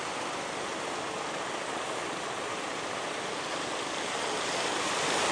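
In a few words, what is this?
surf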